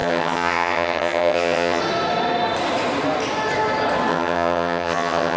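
Badminton rally: a shuttlecock is struck sharply by rackets about once a second, with players' footfalls, over the chatter of voices in the hall.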